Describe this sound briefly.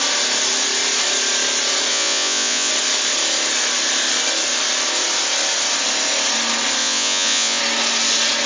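Marble-cutting bridge saw's circular blade running and cutting through marble slabs, a loud steady grinding hiss.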